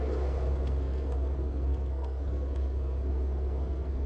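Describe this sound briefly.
Indistinct voices over a steady low rumble.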